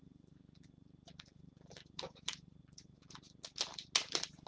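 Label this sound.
packaging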